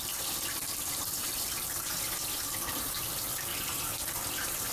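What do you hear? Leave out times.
Hand-held shower head spraying water steadily, with scattered small drips and splashes.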